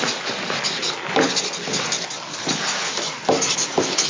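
Pencils scratching on paper as several people write, with a few faint taps.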